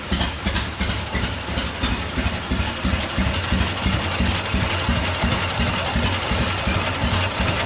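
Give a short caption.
Rumley OilPull 16-30 Type H tractor's two-cylinder engine running at a slow, even idle on its freshly retimed magneto, each firing stroke a distinct beat.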